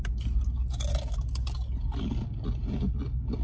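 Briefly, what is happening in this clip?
Bean chips being crunched and chewed close to the microphone: a run of irregular crisp crackles.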